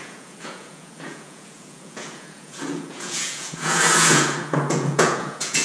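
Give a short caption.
A person moving about close by.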